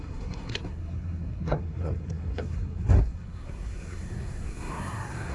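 A boat's engine-compartment hatch being handled and lifted open, with a thud about two and a half seconds in and faint high squeaks near the end, over a steady low rumble.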